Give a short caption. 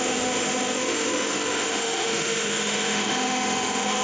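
Xiaomi Xiaowa Roborock Lite robot vacuum running steadily as it drives across a wooden floor: a motor whine over a hiss.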